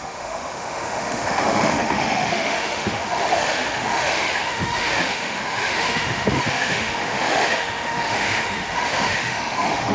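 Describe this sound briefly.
InterCity passenger train hauled by an EU44 electric locomotive passing.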